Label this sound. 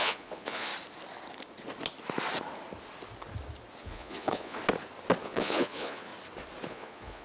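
backpack buckle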